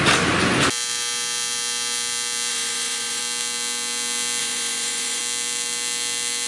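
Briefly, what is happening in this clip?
AC TIG welding arc on aluminum, buzzing steadily.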